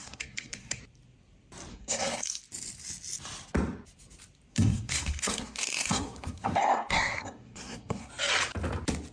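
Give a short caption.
Close-up food-prep handling sounds of a raw joint of meat on a wooden chopping board: a knife stabbing slits into it, hands working in seasoning and rosemary sprigs, and the joint set into a metal roasting tray. They come as a run of irregular short knocks, taps and scrapes.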